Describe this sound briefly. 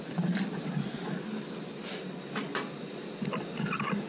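Iwatani ZM-1 portable butane cassette stove being handled.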